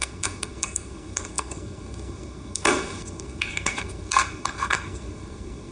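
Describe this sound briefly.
Hands handling a packaging box and small plastic containers: scattered clicks, taps and scrapes of plastic in short clusters.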